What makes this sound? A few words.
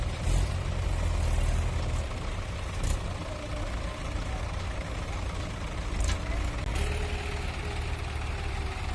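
tractor engine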